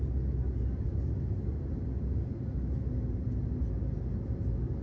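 Steady, loud, low rumble of a jet airliner's engines.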